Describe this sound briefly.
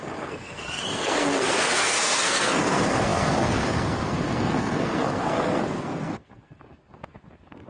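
F-35B jet engine during a hovering vertical landing: a high whine that rises in pitch.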